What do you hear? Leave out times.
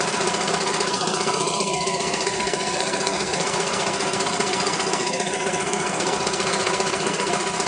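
CNY E900 computerized embroidery machine stitching out a design: a steady, rapid needle clatter over an even motor hum.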